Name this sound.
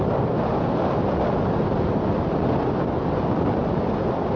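wind noise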